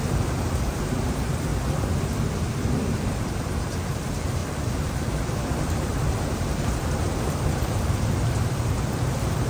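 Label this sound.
rain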